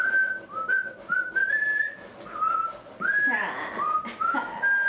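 Someone whistling a tune in a string of short notes, each sliding up into its pitch, with a brief rush of noise about three and a half seconds in.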